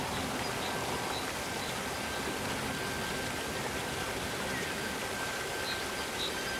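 Forest ambience: a steady rushing hiss. Over it come short, faint, high chirps, more of them near the end, and a thin high tone held steady from about half a second in.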